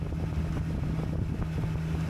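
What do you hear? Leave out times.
Small boat's motor running steadily as the boat moves across open water, with wind on the microphone.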